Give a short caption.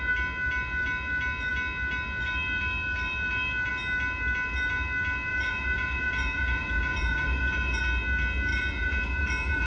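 Grade-crossing warning bell ringing steadily with an even, repeating strike while a Union Pacific limestone freight train rumbles through the crossing.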